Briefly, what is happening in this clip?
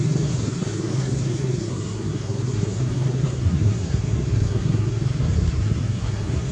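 Steady low outdoor rumble with a light hiss and no distinct events.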